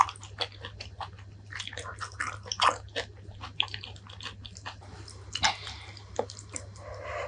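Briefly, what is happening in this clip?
Close-miked chewing and biting of a chili-coated green eggplant, many quick irregular mouth clicks and smacks.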